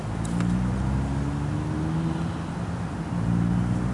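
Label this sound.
softball bat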